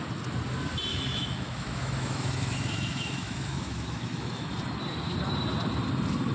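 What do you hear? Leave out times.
Road traffic passing on a busy city street: a steady rumble of car and scooter engines and tyres.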